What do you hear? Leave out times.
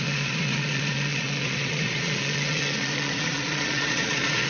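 Electric cereal mill running steadily, grinding grain: a constant motor hum with an even hiss of the milling over it.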